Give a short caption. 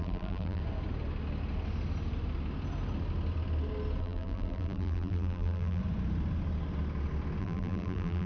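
A city bus running close alongside in street traffic, heard together with wind rumbling on the microphone.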